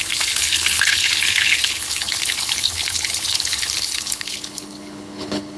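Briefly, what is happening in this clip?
Breaded cutlet sizzling and crackling in hot oil in a frying pan.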